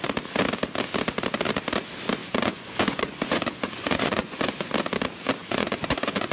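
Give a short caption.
Fireworks going off in a rapid, unbroken barrage of bangs and crackles.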